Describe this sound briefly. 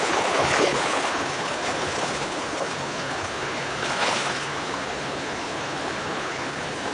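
Ocean surf washing in through a narrow channel between rocks, swelling and easing several times.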